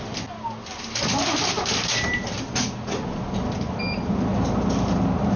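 Inside a city route bus in slow traffic: the bus's diesel engine idles with a steady low hum, with a few sharp clicks and knocks and a couple of brief high beeps. The engine gets louder about halfway through as the bus creeps forward in the queue.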